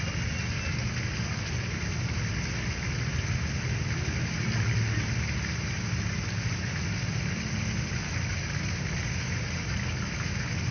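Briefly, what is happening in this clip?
Steady hiss with a low hum beneath it: constant background noise with no distinct events.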